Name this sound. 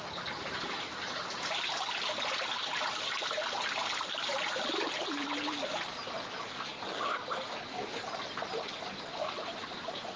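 water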